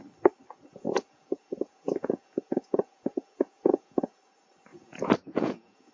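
Baby monkey giving a run of short, repeated cries, about two to three a second, while it struggles against being held, with a denser cluster of calls near the end.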